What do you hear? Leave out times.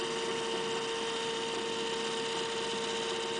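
Taig benchtop lathe running steadily, a constant hum with one clear tone, while a carbide bit takes a light hand-fed finishing cut in aluminum without cutting fluid.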